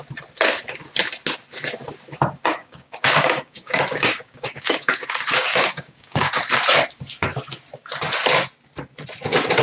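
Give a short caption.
Hands tearing open a 2016-17 Fleer Showcase hockey card box and its packs: a run of short, irregular rustles and crinkles of cardboard and pack wrappers.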